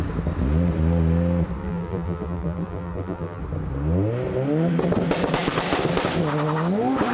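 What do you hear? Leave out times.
Ford Sierra RS Cosworth accelerating hard away, its engine revs climbing and dropping through several gear changes.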